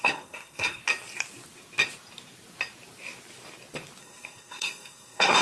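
Kitchen utensils knocking and clinking against a table and a dish: scattered sharp clicks over several seconds, with a louder clatter near the end.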